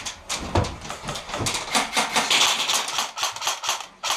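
Airsoft gunfire: irregular volleys of sharp, rapid clicks, with a couple of dull knocks about a half and one and a half seconds in.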